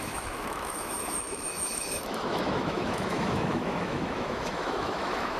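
Wind on the microphone and waves washing against the boulders of a rock breakwater, a steady, loud rush of noise.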